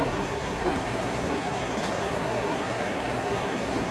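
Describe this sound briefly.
Taipei Metro train running into an elevated station and drawing up along the platform.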